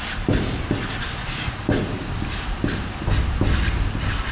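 Whiteboard marker writing on a whiteboard: a faint series of short strokes and taps, about two a second.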